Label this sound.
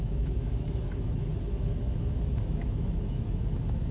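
car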